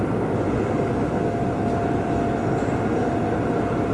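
Steady mechanical rumble of a rail track maintenance train running, with a faint steady whine above it.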